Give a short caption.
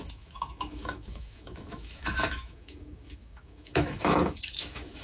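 Screwdriver prying at the rim of a metal Flex Seal can to work its press-on lid loose: scattered metal clicks and knocks with faint scraping in between, until the lid comes off.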